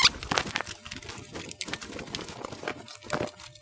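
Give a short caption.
Bar clamps and wooden jig pieces being handled and released on a table-saw sled.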